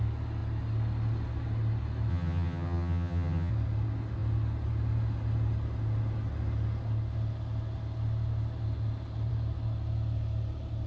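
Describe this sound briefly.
Off-road vehicle's engine running steadily at low speed, a deep, even drone with no pauses.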